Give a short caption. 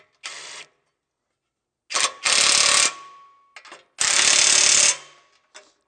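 Ridgid cordless impact driving half-inch hex bolts tight through a 3/4-inch socket.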